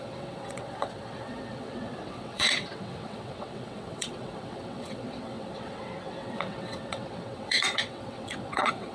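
Metal spoon clinking and scraping against a bowl while eating: a few separate sharp clinks, the loudest about two and a half seconds in, and a quick cluster of them near the end.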